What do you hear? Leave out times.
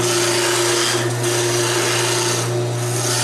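Wood lathe running with a steady motor hum while a turning tool cuts into a spinning wood blank, roughing it round.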